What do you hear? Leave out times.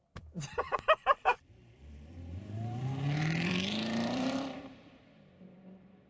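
A car door handle is tugged repeatedly against a locked door: a burst of quick clacks.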